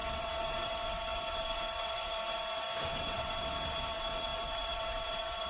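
Outdoor warning siren sounding one steady, unwavering tone over a continuous hiss like rain.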